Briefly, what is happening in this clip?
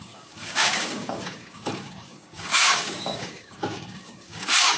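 Rotary premade-pouch filling and sealing machine running through its cycle.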